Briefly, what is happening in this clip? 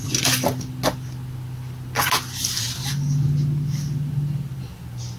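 Creative Memories paper trimmer cutting a photograph.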